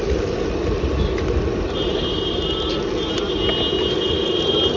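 Steady roadside traffic noise with a low rumble. A high-pitched tone sounds twice in the second half, once briefly and then longer.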